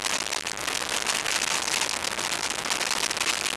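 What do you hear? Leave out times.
A motorcycle cruising at steady speed on an open road, heard mostly as steady wind rush on the bike-mounted camera's microphone, with the engine running beneath. The recording is harsh and overdriven because the camera's sound level was set too high.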